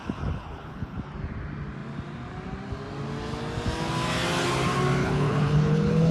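A group of motorcycles approaching on the road, their engines rising in pitch as they accelerate out of a bend. The sound grows louder for about five seconds, then holds loud as they draw near.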